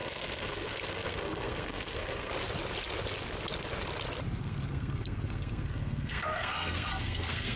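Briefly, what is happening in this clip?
Floured chicken pieces dropped into hot oil in a large iron wok.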